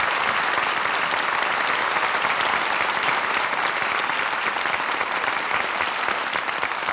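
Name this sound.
audience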